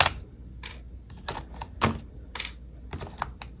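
Irregular sharp clicks and crackles, about a dozen, as the thin wrapping sealed inside a plastic heart-shaped blind-box capsule is poked and torn open with fingers and scissors.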